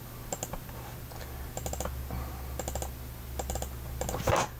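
Computer mouse and keyboard clicks at a desk: a few faint clusters of quick clicks, then one loud sharp click about four and a half seconds in.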